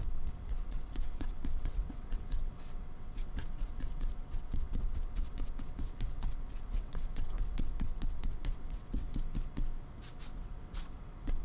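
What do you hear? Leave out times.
Flat paintbrush dabbing and stroking acrylic paint onto paper, a long run of quick, irregular, scratchy strokes.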